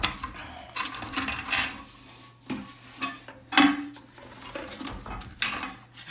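Old tank-to-bowl bolts and their nuts and washers being worked loose and knocking against the porcelain of an empty toilet tank: a run of scattered clinks and knocks, the sharpest about four seconds in.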